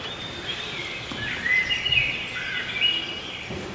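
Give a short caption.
Birds chirping: many short whistled calls and quick stepped glides, overlapping and repeating throughout.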